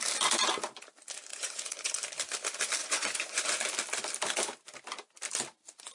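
Clear plastic bag crinkling and rustling as Play-Doh tubs are pulled out of it; the crackle thins to a few scattered crinkles about four and a half seconds in, then stops.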